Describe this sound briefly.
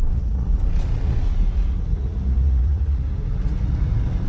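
Vintage bus engine running under way, heard from inside the passenger saloon: a steady low rumble, with the engine note rising and falling as the bus drives along, and a few light rattles from the body.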